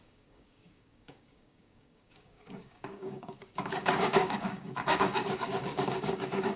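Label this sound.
filing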